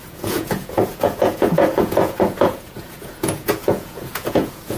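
Dry cloth rubbed briskly back and forth on a picture frame's glass pane. It comes as quick strokes, about five a second, in two runs with a short pause between them.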